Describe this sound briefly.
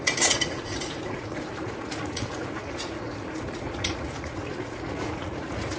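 Metal kitchen tongs clinking against a ceramic plate and a clay pot as pieces of browned pork rib are moved into the sauce.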